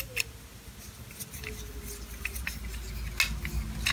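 Small metallic clicks and scrapes of a screwdriver driving self-tapping screws into the base plate of a Corgi Vauxhall Velox diecast model, with one sharp click a little over three seconds in.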